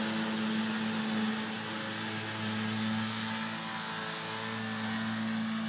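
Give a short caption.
Farm tractor engine running steadily under load while mowing grass, a constant drone with a broad mechanical hiss of the mower over it.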